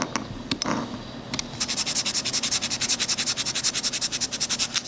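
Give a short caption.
Hobby knife blade scraping and carving a small plastic Gunpla part: fine scratching strokes and sharp little clicks.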